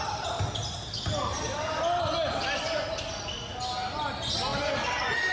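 Live basketball play on a hardwood gym floor: the ball bouncing, sneakers squeaking, and players' voices, all echoing in the large hall.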